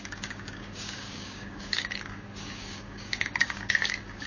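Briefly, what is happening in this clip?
Aerosol spray paint cans hissing in repeated short bursts and sweeping passes, ending in a longer continuous spray, with a few sharp knocks in between.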